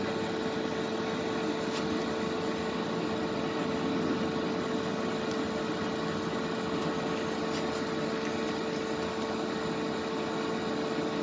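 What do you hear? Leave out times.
A steady hum with a constant mid-pitched tone and a faint even hiss behind it, unchanging throughout.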